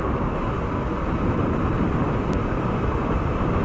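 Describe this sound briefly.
A motorcycle running on the move, with wind buffeting the microphone and road noise as one steady low rush.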